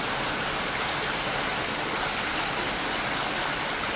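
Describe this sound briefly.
Rain falling steadily, an even hiss that neither builds nor fades.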